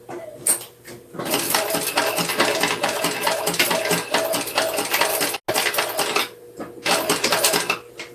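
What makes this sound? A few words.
sewing machine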